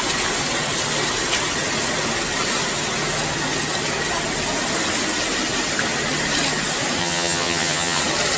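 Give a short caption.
Boat engine running steadily with a low hum, under a constant hiss of water.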